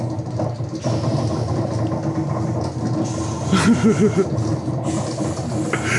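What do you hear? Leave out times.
Steady rumble of a roller coaster train running along its track, heard through a TV's speakers from a ride-along video.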